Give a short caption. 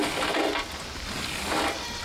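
Charcoal embers being raked and stirred with a wooden stick on a metal tray, with several short pitched calls over it.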